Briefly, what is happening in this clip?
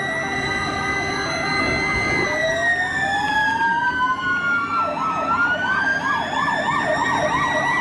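Several ambulance sirens sounding at once.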